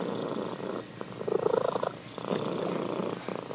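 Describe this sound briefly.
A sleeping calico cat purring steadily.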